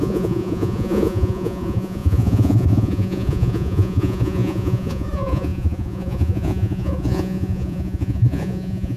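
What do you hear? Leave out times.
Dirt bike engine running and revving up and down at low trail speed, with knocks and clatter from the bike working over rough ground.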